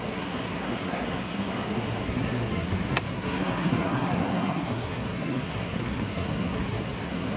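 Steady rumbling background noise, like road traffic or wind, with one sharp click a little over three seconds in.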